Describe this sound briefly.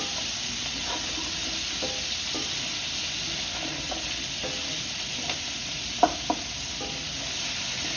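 Diced carrots, fingerling potatoes and onion frying in oil in a 15-inch Lodge cast-iron skillet while being stirred with a wooden spatula: a steady sizzle with light scrapes and taps of the spatula on the pan.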